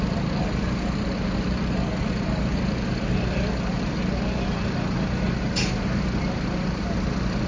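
Fire truck engines idling steadily, a constant low hum, with faint distant voices and a single short sharp click about five and a half seconds in.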